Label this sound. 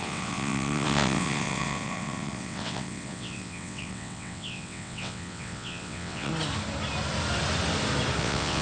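motor vehicle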